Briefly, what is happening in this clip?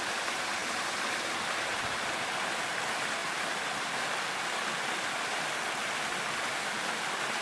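Tall waterfall: a steady, even rush of falling water.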